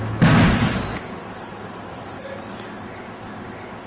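A sudden loud burst of noise about half a second in, dying away within a second, followed by a steady hiss.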